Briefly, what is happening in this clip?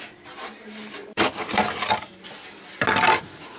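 Sharp clattering knocks and scrapes, in several bursts, of a wooden bread peel and oven tools against the hearth of a wood-fired brick oven as loaves are loaded in.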